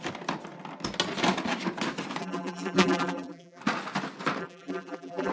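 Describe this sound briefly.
Plastic board-game trays being lifted out of a box and handled.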